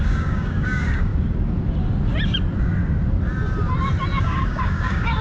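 Crows cawing, mixed with children's voices and a steady low rumble over the microphone.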